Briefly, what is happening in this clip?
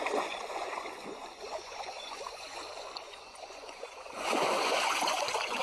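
Swimming pool water lapping and sloshing softly around a swimmer.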